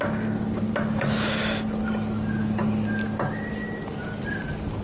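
Eating by hand: sharp lip smacks and clicks, with fingers working rice on a plate, a few times over a steady low hum. A few short, thin whistle-like tones come in around the middle.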